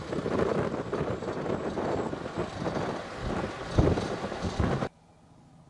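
Wind buffeting the microphone over the road noise of a vehicle driving on a dirt road, with a sharp jolt about four seconds in. The sound cuts off abruptly about five seconds in.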